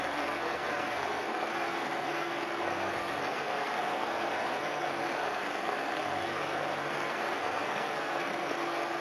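Engines of a tin-mining suction boat running steadily in a loud, unbroken drone. Its low rumble shifts up and down every couple of seconds.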